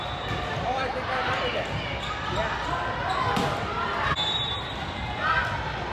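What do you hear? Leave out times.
Volleyball rally in a gymnasium: players calling and spectators talking throughout.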